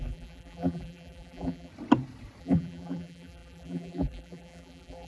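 Light, irregular knocks of a hand tool against a stone block, roughly one every half second to a second.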